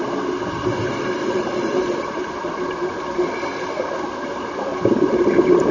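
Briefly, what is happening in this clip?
A scuba diver's regulator heard underwater.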